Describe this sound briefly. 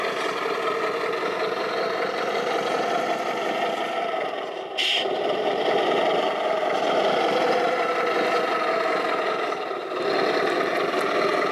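Radio-controlled MAZ-537 model truck's engine sound running and revving as the truck drives over gravel.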